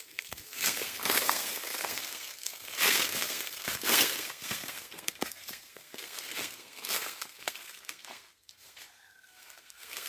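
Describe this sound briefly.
Dry fallen banana leaves crackling and rustling as they are handled and trodden on, with many irregular sharp crunches.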